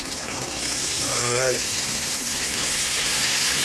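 Turkey, green beans and maitake mushrooms sizzling in ghee in a hot cast iron skillet; the sizzle gets sharply louder about a second in and then holds steady. A short hummed vocal sound comes shortly after.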